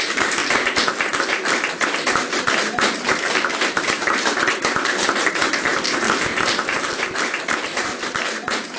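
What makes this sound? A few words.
applause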